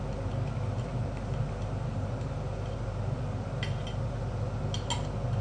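Water at a rolling boil in a wide pan holding a wire steaming rack, bubbling steadily with a low rumble. A few light clicks come about four and five seconds in.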